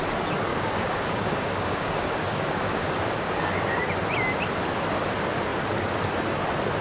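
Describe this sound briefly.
Steady outdoor background rush, like light wind over open water, with faint bird chirps a few times.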